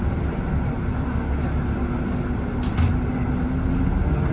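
Bus engine running while the bus stands still, heard from inside the cabin as a low steady rumble, with a sharp knock about three seconds in.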